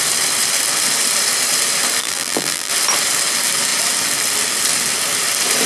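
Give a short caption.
Spiced soya chunks sizzling in a hot iron kadai while a metal spatula stirs and scrapes them.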